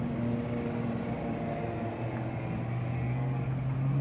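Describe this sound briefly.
Jet ski engines running at speed on the water, the engine pitch rising and falling again and again as the craft race by and turn.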